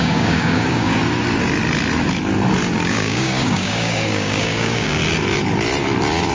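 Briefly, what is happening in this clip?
Racing ATV (quad) engines revving hard, their pitch rising and falling constantly as the riders open and close the throttle.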